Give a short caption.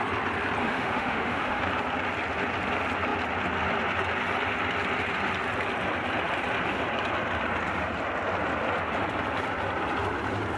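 Walnut peeling machine running steadily: its electric-motor-driven drum tumbles green-husked walnuts against the grater-lined tank under a water spray.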